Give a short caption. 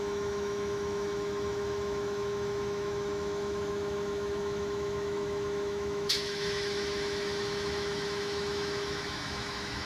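Plastics-processing machine running with a steady hum and a steady higher tone.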